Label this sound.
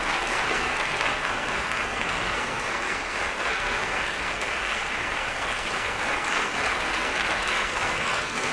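audience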